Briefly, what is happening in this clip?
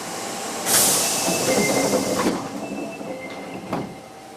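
Osaka Metro 23 series subway car standing at a station while its sliding doors close.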